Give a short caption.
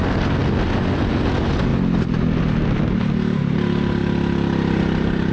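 Small single-cylinder rental go-kart engine at racing speed, heard from the driver's seat, its pitch dropping off and climbing again several times as the throttle is lifted for corners and reapplied.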